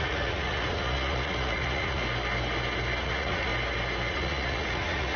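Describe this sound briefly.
Valve refacing machine running steadily, its motor humming under the rush of coolant flowing over the spinning valve and grinding wheel.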